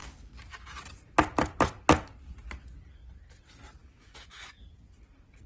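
Paper card being handled on a tabletop: four quick, sharp light knocks in a row about one and a half seconds in, then a few faint ticks of handling.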